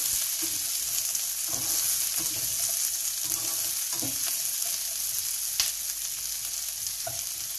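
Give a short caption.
Chopped onions and green chilies sizzling in hot ghee in a frying pan, with the irregular scrape and tap of a slotted spatula tossing them.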